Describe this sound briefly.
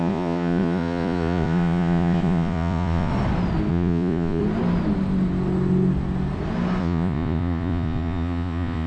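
Rotax 4-TEC 250 engine of a jet boat running at speed during its break-in, a steady drone.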